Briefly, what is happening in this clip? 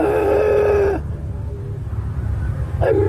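A very old man's voice in three long, drawn-out, strained utterances that are hard to make out.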